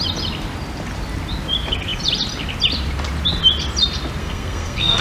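Small birds chirping in short scattered calls over a steady low rumble of outdoor background noise.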